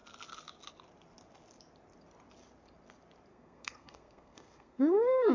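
A person bites crunchily into a pan-fried, sauce-coated rice cake (tteok) skewer, then chews quietly. About four and a half seconds in comes a loud, drawn-out vocal exclamation that rises and then falls in pitch.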